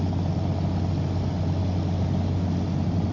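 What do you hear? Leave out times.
Lobster boat's engine running steadily underway: a constant low drone under a hiss of noise.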